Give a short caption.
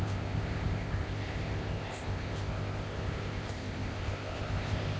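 Nissan Diesel CWA 260 tanker truck's diesel engine running with a steady low drone.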